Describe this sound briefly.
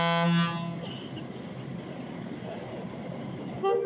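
Air horns of vintage E and F unit diesel locomotives blowing in turn.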